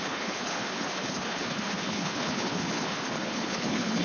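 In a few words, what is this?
rain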